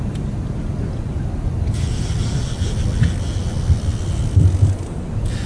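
Outboard motor of an aluminium fishing boat running steadily at low trolling speed, a low rumble, with a few thumps a little after four seconds in.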